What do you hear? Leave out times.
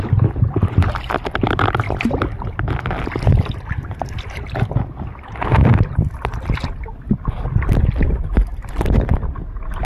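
River water lapping and sloshing against an inflatable stand-up paddleboard, with irregular slaps and splashes.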